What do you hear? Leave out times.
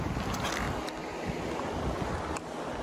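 Rushing river water against a boat running the rapids, with wind buffeting the microphone; a loud, rough, steady rush.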